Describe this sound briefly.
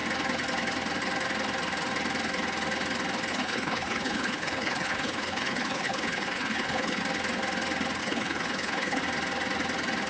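SYZG wheel loader's diesel engine idling steadily after servicing.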